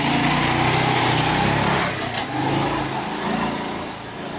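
A motor vehicle driving past, its engine and road noise loudest from about half a second to one and a half seconds in, then fading away.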